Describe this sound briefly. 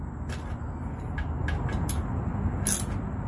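Socket ratchet wrench clicking in short bursts as a bolt is turned.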